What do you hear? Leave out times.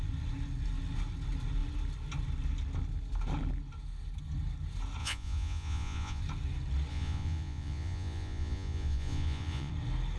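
Demolition derby vehicle's engine running hard and revving, heard from inside the stripped cabin.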